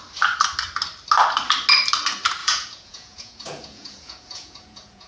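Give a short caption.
Quick light taps and clicks of a pastry brush dabbing glaze onto shaped bread rolls on a baking tray.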